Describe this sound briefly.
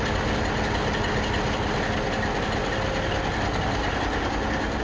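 Diesel locomotive engine idling steadily.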